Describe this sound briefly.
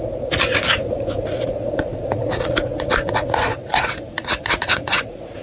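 A thin metal tool scraping and clicking in the pans of a plastic makeup palette, digging out pressed eyeshadow and cream colour. It comes in irregular runs of sharp scratches and taps.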